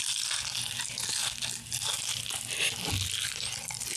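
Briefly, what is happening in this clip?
Crunching and chewing of honey-glazed fried chicken: a dense, continuous run of crisp crackles as the fried skin is bitten and chewed.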